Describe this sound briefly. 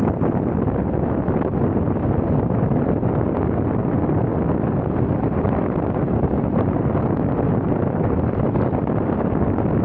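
Steady wind buffeting the microphone, mixed with the rush of water and spray as a Farrier F-82R trimaran sails fast, at about 12 knots, through high waves.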